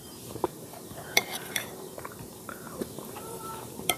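Metal spoon clinking against a ceramic plate of chicken soup: about six short, separate clinks a second or so apart as the food is scooped.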